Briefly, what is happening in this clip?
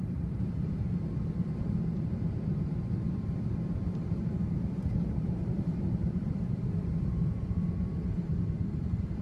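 Jet airliner cabin noise on final approach: the steady low rumble of the turbofan engines and airflow, heard from inside the cabin at a window seat.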